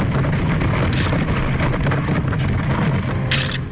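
Sea kayak's hull pushing through thin sheet ice: a loud, steady grinding and scraping rumble of ice against the hull, with one short sharp crackle about three and a half seconds in, after which it gets quieter.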